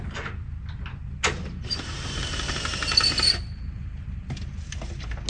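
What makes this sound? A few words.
trailer ramp gate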